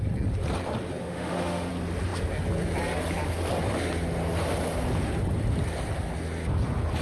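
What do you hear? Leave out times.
Small waves washing and splashing against the base of a concrete seawall, with gusts of wind on the microphone. A steady low hum runs underneath.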